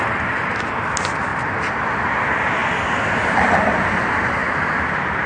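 Steady outdoor city background noise, a low rumble and hiss without a clear single source, with a few faint clicks between one and two seconds in.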